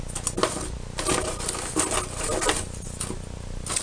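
Small craft items being rummaged through and handled: irregular light clicks, taps and rustles, about one every half second to second.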